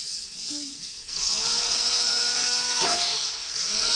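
Small electric motor of a corded-remote toy CAT forklift running as the toy drives, a steady whine that starts about a second in and rises and falls in pitch at its start and end, with a sharp click near three seconds.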